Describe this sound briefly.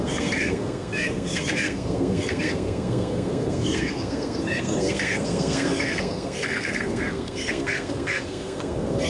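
Eurasian magpies squabbling at their nest, giving harsh, rapidly repeated rattling chatter calls over and over, over a steady low background noise.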